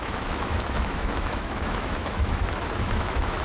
Chapel Fields, Helperthorpe, Malton, UK - inside poly tunnel ... outside thunderstorm ...
inside poly tunnel ... outside thunderstorm ... mics through pre amp in SASS ... background noise ...